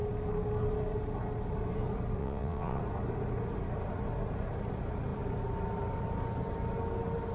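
TTC Line 2 subway train, a Bombardier T1, running at speed through a tunnel: a steady rumble of wheels on rail with a steady motor hum, and a second, higher hum joining about halfway through.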